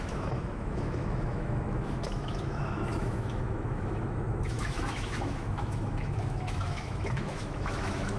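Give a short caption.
Water lapping and trickling against a kayak hull over a steady low rumble, with scattered small clicks.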